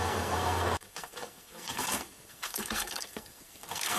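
Water splashing and sloshing in a washing-up bowl of soapy water, a few short irregular splashes, coming in after an abrupt cut about a second in from a steady low rumble and hiss.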